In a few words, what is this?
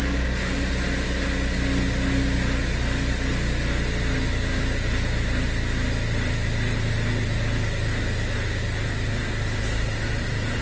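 car engine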